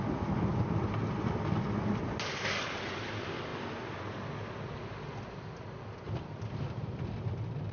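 Van on the road: engine hum and road noise, with wind on the microphone. A short hissing rush comes about two seconds in, and the sound falls away just before the end.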